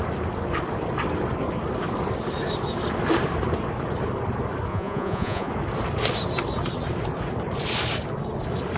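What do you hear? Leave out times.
Steady chorus of crickets in the grass, a continuous high trill, over a faint low rushing background, with a few faint clicks scattered through.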